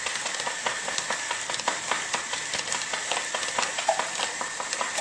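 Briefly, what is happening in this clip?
A running Rube Goldberg machine: dense, irregular small clicks and clatters of its parts in motion, over a faint steady hiss.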